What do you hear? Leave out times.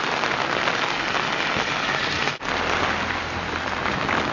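Steady hiss of rain falling on wet paving, in three short stretches with abrupt cuts between them.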